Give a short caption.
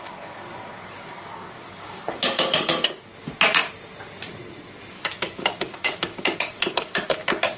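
A long plastic spoon stirring yeast into water in a plastic measuring jug, with quick, rapid clicks and taps as it knocks against the jug's sides.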